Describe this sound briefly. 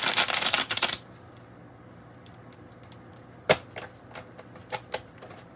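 A deck of tarot cards being shuffled by hand: a sharp tap.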